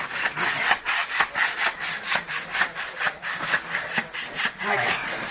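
Handsaw cutting down into packed snow in a snow well, with quick, even back-and-forth strokes that ease off near the end.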